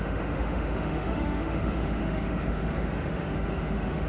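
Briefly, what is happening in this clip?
Truck engine idling steadily, a constant low hum.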